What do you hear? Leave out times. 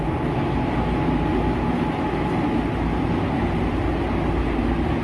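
Steady low machine rumble with a faint even hum, unchanging throughout.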